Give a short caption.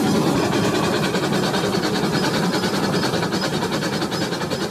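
Battery-powered Rail King toy train running along its track: a steady whir from its small motor and gears with rapid clicking from the wheels on the rails.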